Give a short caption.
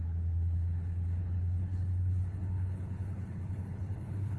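Norfolk Southern EMD SD40-2 diesel-electric locomotives pulling a train past at close range. The engines' deep drone grows louder and rises in pitch as the units come by.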